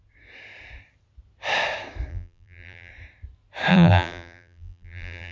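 A man breathing hard, out of breath from climbing a steep hill. Quieter in-breaths alternate with two loud sighing out-breaths about two seconds apart; the second is voiced as a falling 'phew'.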